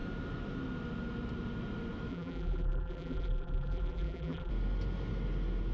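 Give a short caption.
Cabin noise of a moving bus: steady engine and road rumble.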